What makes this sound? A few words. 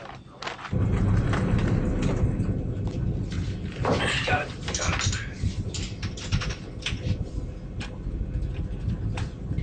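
airplane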